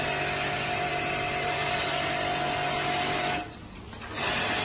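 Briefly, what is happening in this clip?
Foam cannon spraying foam onto a car.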